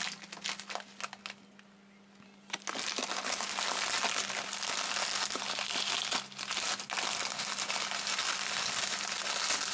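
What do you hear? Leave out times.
Crinkling and tearing of a packet of dry rice vermicelli as it is opened and the brittle noodle block is handled. The crackling stops and starts, goes on in a long stretch.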